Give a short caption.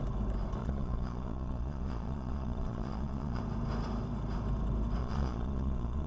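Motorcycle engine running steadily under way, with road and wind noise.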